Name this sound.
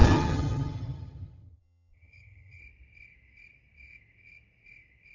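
cricket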